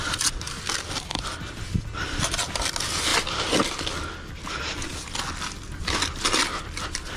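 Steel spade digging into soil and grass turf: irregular cutting and scraping strokes, with a few sharper knocks.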